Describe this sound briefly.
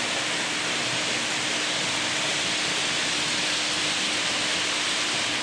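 Märklin model trains running on the layout.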